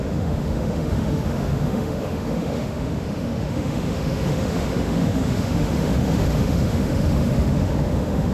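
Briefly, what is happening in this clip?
Steady low rumble of wind buffeting the microphone, over the noise of surf on the shore.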